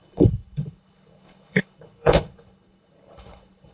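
Caravan fridge door being pushed shut: a soft thud about half a second in, then a single sharp knock a little after two seconds.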